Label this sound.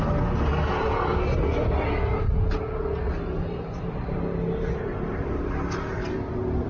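vehicle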